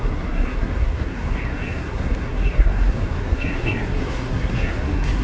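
Outdoor ambience with a steady low rumble underneath. Over it a bird repeats short, falling chirps, often two in quick succession, about once a second.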